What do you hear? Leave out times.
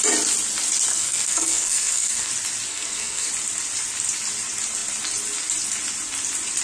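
Chicken liver and onions frying in a steel kadai with a steady sizzle.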